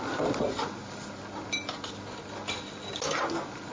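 A few faint clinks of a metal fork against a ceramic plate, with near silence between them.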